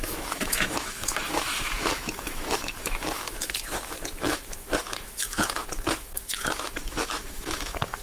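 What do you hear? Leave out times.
Close-miked biting and chewing of soft, powdery ice dusted with matcha and buckwheat powder: a dense, continuous run of crisp crunches and crackles.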